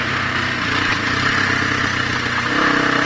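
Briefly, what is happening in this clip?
Vehicle engine running while driving, its pitch and loudness shifting as speed changes.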